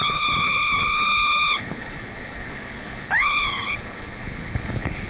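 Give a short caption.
Kitten meowing.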